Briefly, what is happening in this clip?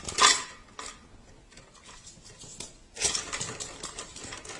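Dry treats rattling and clattering inside a hanging plastic drink bottle as a small dog knocks and spins it to get them out.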